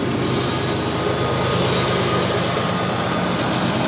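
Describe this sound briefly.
Diesel locomotive engine at the rear of a BNSF coal train, running with a steady low drone as it passes the crossing and pulls away.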